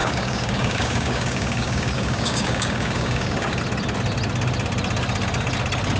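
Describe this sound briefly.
Yanmar YM2402S compact tractor's diesel engine running steadily as the tractor is driven.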